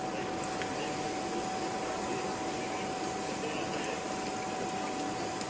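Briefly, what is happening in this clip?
Motor of a small stainless-steel countertop machine running steadily: an even hum with a constant mid-pitched whine on top.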